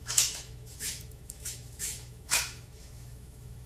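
Daisy 117 Targeteer BB pistol being handled between shots: a string of about five short, sharp clicks and scrapes over two and a half seconds, the loudest about half a second in and about two and a half seconds in.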